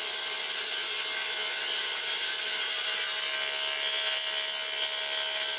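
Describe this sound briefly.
Metal lathe running and turning down a metal shaft with a cutting tool: a steady machine whine with the hiss of cutting.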